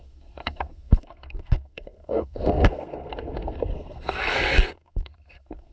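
Underwater sound during a hull dive: a steady low rumble with scattered sharp knocks and clicks of hands and gear against the boat's running gear, and one burst of diver's regulator breathing hiss and bubbles about four and a half seconds in.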